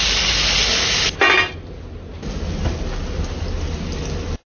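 Bacon slices sizzling in a nonstick griddle pan. A short, sharp metallic clink about a second in is the loudest sound. Then comes a quieter sizzle of butter melting around slices of bread in the pan, and the sound cuts off just before the end.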